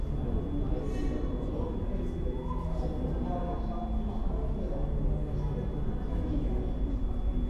Brussels, Belgium - Singing trams at Lemonnier
The sound of trams at Lemonnier - the best tram station to listen to trams at that we have found in Brussels. There is a long tunnel and as the trams come into the station, the concrete walls amplify the amazing sound of the wheels screeching on the points. Recorded EDIROL R-09.